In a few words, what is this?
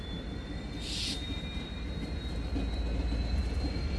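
freight train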